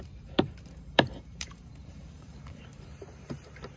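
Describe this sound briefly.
Kitchen knife chopping grilled pork on a wooden cutting board.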